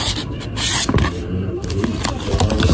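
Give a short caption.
A paper instruction sheet rustling and crinkling as it is pulled off a roll of peel-and-stick shelf liner and handled.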